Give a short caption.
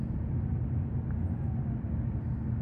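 Steady low outdoor rumble with a faint hum.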